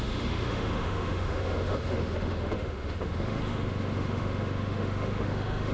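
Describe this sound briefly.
Bajaj Pulsar NS200's single-cylinder engine running under road and wind noise.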